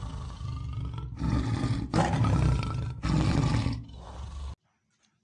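Tiger roaring: a run of long, rough roars, loudest in the middle, that cuts off abruptly about four and a half seconds in.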